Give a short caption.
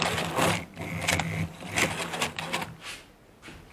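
Model steam locomotive handled on its track: a click.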